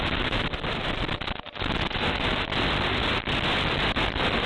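Loud steady hiss of radio static, the audio channel of an analog FPV video receiver recorded along with the goggle footage. It breaks off briefly about one and a half seconds in and again shortly after three seconds.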